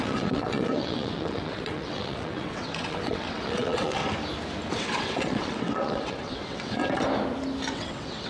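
Someone climbing down a manhole shaft into a sewer: irregular knocks and scrapes, about eight of them, the loudest about seven seconds in.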